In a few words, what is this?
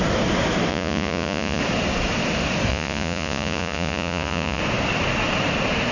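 ambient noise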